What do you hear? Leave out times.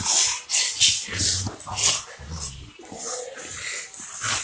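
A Rottweiler and a pit bull play-fighting on a hardwood floor: scuffling.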